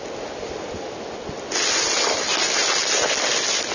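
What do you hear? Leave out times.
Packing tape being peeled and picked off bubble-wrap packaging.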